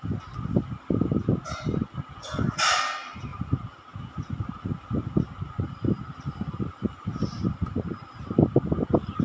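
Irregular soft thumps and rubbing, several a second, from a signer's hands and arms knocking and brushing against each other and his shirt, over a steady faint hum. About two and a half seconds in, a brief louder hiss cuts across.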